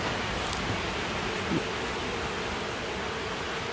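Honeybees humming around an open nuc hive: a faint, steady drone under an even background hiss.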